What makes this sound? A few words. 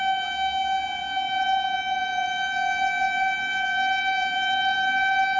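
train horn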